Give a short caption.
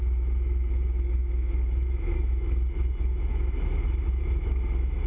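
Motorcycle cruising at steady highway speed: a loud, even engine and road rumble with wind noise, unchanging throughout.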